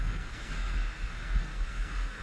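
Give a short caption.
Wind buffeting the microphone, with water rushing and splashing past the hull of a moving inflatable boat.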